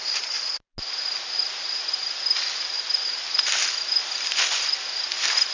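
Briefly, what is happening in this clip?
Crickets chirring steadily in the garden at two high pitches at once, over a faint outdoor hiss.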